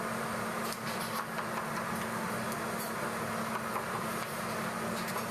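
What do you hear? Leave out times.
Steady drone of restaurant kitchen machinery: an even rush with a constant low hum.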